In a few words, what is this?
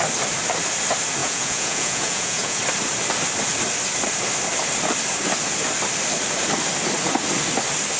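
steam locomotive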